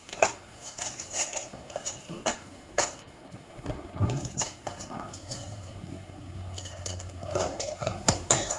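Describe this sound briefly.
Hands shifting a framed diamond painting under its clear plastic cover: faint scattered taps and crinkles of the plastic sheet.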